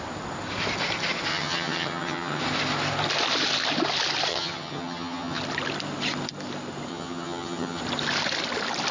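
Water splashing as a hooked bass thrashes at the surface beside a kayak, in bursts, the loudest near the end. Two sharp clicks come about six seconds in.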